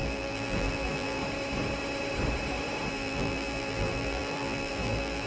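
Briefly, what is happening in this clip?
Mazak CNC lathe starting a rerun of an OD threading cycle.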